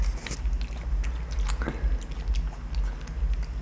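Black-capped capuchin monkey chewing pizza toppings, heard as faint, irregular small clicks over a low steady hum.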